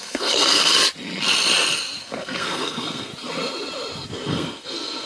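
Tigers hissing and snarling while fighting: two long breathy hisses in the first two seconds, then a string of shorter rasping snarls.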